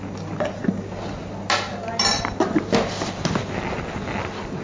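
A metal measuring spoon clinking and tapping against a metal mixing bowl while spooning cornstarch. A few separate clicks and knocks, with one sharp clink that rings briefly a little after two seconds.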